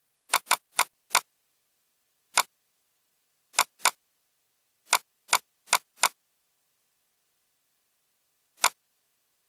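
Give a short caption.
Computer mouse clicks, about thirteen single sharp clicks at uneven spacing: some come in quick runs of two to four, with silence between them.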